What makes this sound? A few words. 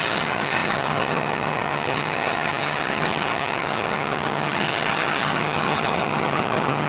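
jet engine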